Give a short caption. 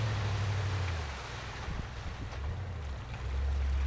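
Jeep Wagoneer's engine revving up and down repeatedly as the truck churns through an ice-covered water pit.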